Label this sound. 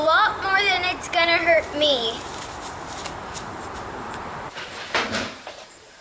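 voice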